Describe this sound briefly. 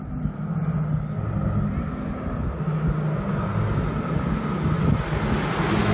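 A formation of small aircraft flying overhead.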